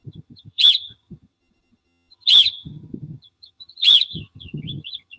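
Plastic coach's whistle blown in three short, sharp tweets about a second and a half apart, each one the signal to snap the lacrosse stick through another twist in the drill.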